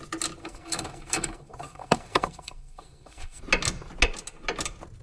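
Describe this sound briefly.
Hand wrench turning a brake-line fitting: a run of irregular metallic clicks and ticks, ratchet-like, as the fitting is worked loose or tightened.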